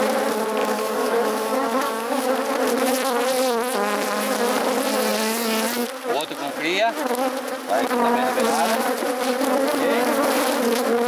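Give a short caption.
Many honeybees buzzing steadily around an opened beehive, a dense wavering hum.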